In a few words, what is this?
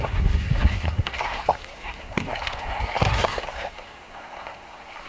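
water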